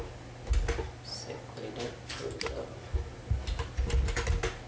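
Irregular computer keyboard and mouse clicks, a dozen or so scattered taps with a few sharper clicks, over a steady low hum.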